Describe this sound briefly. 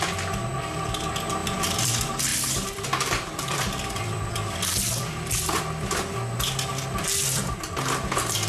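Twin-shaft industrial shredder running, its steel cutter blades chewing small plastic toys, with irregular sharp crunches and cracks over the steady machine hum.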